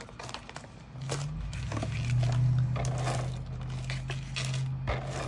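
A big truck going by, heard through an open window: a low, steady engine rumble that builds about a second in, is loudest around the middle and is still going at the end. Light taps and rustles of cardstock being handled come before it.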